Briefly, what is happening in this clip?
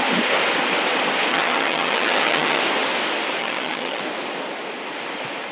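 Ocean surf: a wave breaking and washing up the beach.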